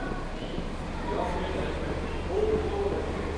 Postauto nach Dornach für die Weiterfahrt ins Laufental und ins Oberbaselbiet
Postauto nach Dornach, Wandersocken und Familien, Geplauder, viele Rucksäcke und Wurst für die Feuerstellen